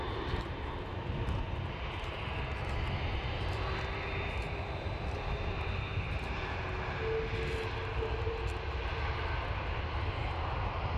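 Rolls-Royce Trent 772B turbofans of an Airbus A330-200 on landing: a steady jet rumble with a high engine whine as the airliner flares, touches down and rolls out along the runway.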